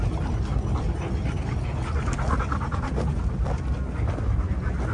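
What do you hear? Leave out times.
Several dogs panting.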